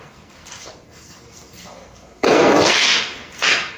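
A long strip of trim knocked and scraped against the floor as it is handled: a loud rough burst about two and a half seconds in, then a shorter one a second later.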